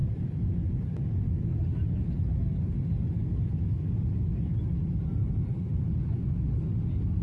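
Cabin noise of a Boeing 777-300ER on final approach with the flaps extended: a steady low rumble from the GE90 engines and the airflow over the airframe, heard from a window seat.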